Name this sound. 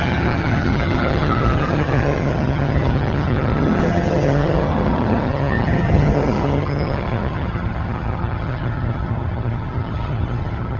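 car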